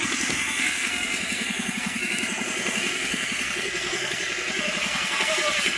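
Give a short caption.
A small engine running steadily at idle, with a fast, even pulse.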